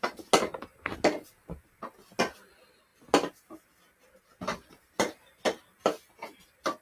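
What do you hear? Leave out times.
Hockey stick blade tapping a stickhandling ball and pucks.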